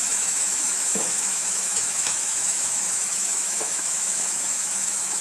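Ground masala paste sizzling steadily in oil in a kadai over a low flame, a steady hiss with a few faint spits.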